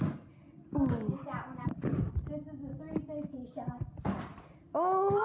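Boys' voices with a few sharp knocks scattered through, then a loud, drawn-out yell from a boy starting about five seconds in.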